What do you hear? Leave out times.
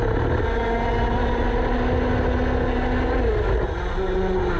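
Go-kart engines at race speed, heard from on board a kart in close company with other karts; the engine note rises and falls as the karts slow for corners and accelerate out, over a steady rumble.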